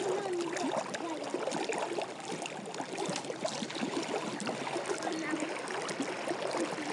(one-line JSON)
{"title": "Walking Holme Rocks and Ducks", "date": "2011-04-19 13:36:00", "description": "A parabolic recording across the water. Ducks swimming, waves and a family throwing progressively larger stones, rocks and bricks into the water.", "latitude": "53.56", "longitude": "-1.84", "altitude": "247", "timezone": "Europe/London"}